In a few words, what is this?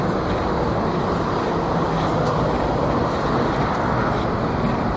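vehicle engine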